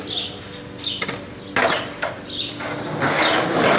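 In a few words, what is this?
skateboard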